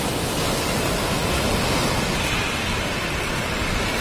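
Sea surf breaking and washing up the beach, mixed with wind buffeting the microphone: a steady rushing noise with a heavy low rumble.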